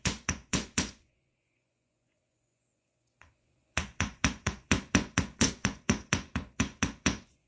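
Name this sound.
hammer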